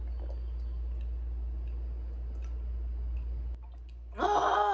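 A steady low hum that cuts off suddenly a little past halfway, then a woman's short voiced 'ahh' of relief after drinking from a tumbler.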